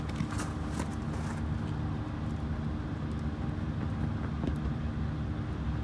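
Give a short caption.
A steady low motor hum.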